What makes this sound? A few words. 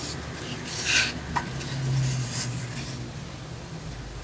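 handling noise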